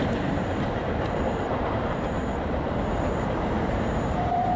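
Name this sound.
level crossing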